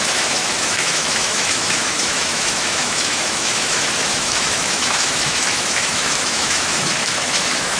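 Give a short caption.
Steady rain falling on the street and rooftops, a dense, even hiss of drops that holds at one level throughout.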